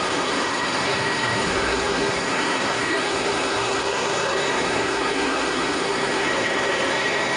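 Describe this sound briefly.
Handheld electric air blower winding down with a falling whine.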